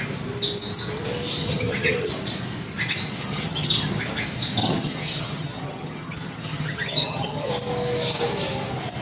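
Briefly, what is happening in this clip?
Javan bush lark (branjangan, Mirafra javanica parva) singing.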